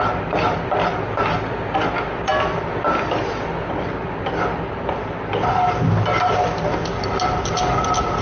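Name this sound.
frying pan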